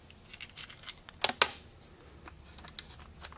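Small metal clicks and scrapes of screws and a tool on an Autolite 4100 four-barrel carburetor as its top is unscrewed: scattered light ticks, with two sharp clicks a little under one and a half seconds in and another about a second later.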